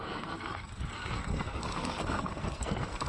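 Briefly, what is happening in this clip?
Mountain bike riding down a rough dirt trail: tyres rolling over dirt and rocks, with irregular knocks and rattles from the bike over bumps.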